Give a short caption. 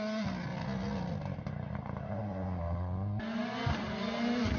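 Ford Puma Hybrid Rally1 WRC cars' 1.6-litre turbocharged four-cylinder engines accelerating hard out of hairpins, pitch climbing and dropping back at each gear change, over and over across several passes cut together. There are a few sharp pops among the shifts.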